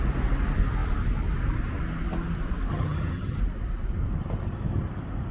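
City road traffic: cars and buses running along the street, a steady low rumble that eases a little near the end.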